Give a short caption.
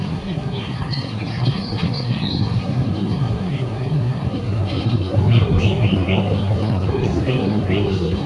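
Small birds chirping in the trees: short high chirps, some in quick runs of four or five, over a steady low background rumble.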